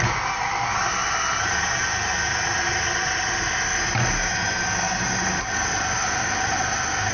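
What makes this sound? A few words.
stand mixer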